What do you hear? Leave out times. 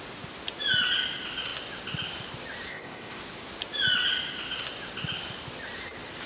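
Tropical rainforest ambience.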